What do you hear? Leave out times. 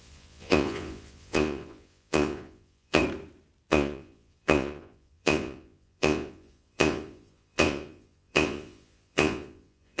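Hand hammer striking a white-hot billet of nails on a steel anvil, forge-welding it.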